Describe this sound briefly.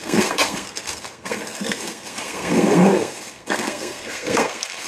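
Cardboard box being opened and a light bar in plastic wrap pulled out of it: cardboard scraping and plastic wrap crinkling and rustling throughout.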